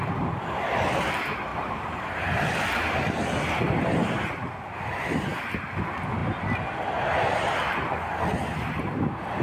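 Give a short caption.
Road traffic noise as SUVs and other vehicles drive past.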